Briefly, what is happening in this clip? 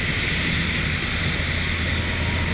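10¼-inch gauge miniature steam locomotives running, with a steady hiss of steam.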